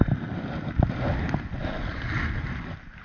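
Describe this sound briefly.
A kayak running fast, rippling river water: loud rushing water with wind buffeting the microphone, mixed with paddle strokes.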